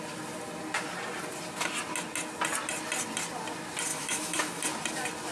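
Frying at a street-food stall: a steady sizzle of hot oil with frequent clinks and taps of metal utensils, coming more often from about two seconds in.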